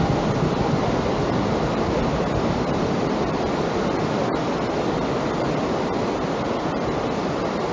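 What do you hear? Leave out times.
Atlantic surf washing onto a sandy beach, a steady rushing wash of waves.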